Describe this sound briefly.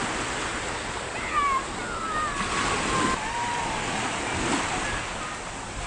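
Sea waves washing on a shore: a steady rushing that swells and eases in loudness.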